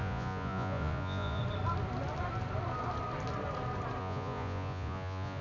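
Steady rain falling on pop-up tent canopies and wet pavement: a constant hiss with many small drop ticks. Faint voices murmur underneath.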